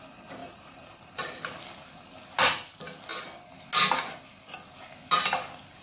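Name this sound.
stirring spoon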